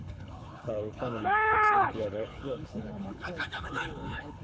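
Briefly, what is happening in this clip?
Distant voices shouting during rugby play.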